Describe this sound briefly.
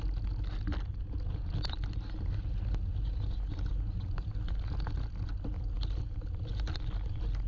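Mountain bike riding fast down a rough dirt trail, heard from an on-board action camera: a steady heavy rumble of wind and vibration on the microphone, with frequent sharp rattles and knocks from the bike and the camera mount over the bumps.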